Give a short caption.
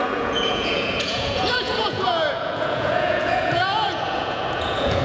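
Handball game play on an indoor court: the ball bouncing and slapping on the hard floor and into hands, with players' shouts and calls throughout and reverberating in the large sports hall.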